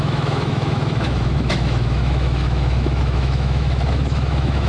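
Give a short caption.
Diesel engine of a Mitsubishi Fuso self-loader truck running steadily as it drives slowly along a dirt road loaded with an excavator.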